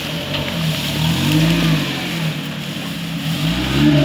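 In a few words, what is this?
car engine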